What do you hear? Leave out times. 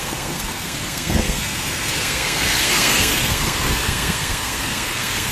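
Heavy rain falling steadily and pattering on the road and nearby surfaces.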